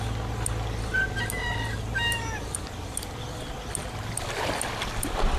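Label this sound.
animal call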